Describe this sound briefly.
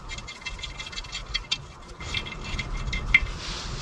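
Rapid light metallic ticking and rattling as a motorcycle exhaust-flange nut is spun off its stud by hand, loosened after being freed with pliers.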